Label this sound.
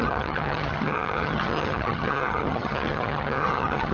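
paddle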